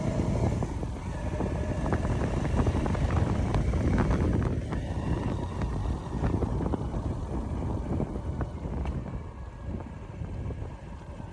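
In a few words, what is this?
motorcycle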